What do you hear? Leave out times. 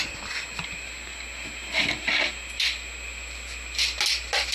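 Handling noise on the camera's microphone: irregular clicks, knocks and short rubbing sounds as the camera is fumbled with.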